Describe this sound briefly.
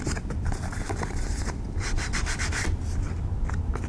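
Soft, faint rubbing and scuffing of a small ink pad being worked along the edges and creased folds of a piece of paper to distress it, with a few light taps and clicks.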